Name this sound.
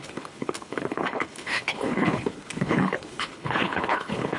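fire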